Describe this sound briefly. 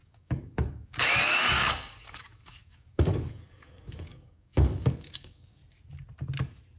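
A HART cordless power tool's motor run in short trigger pulls.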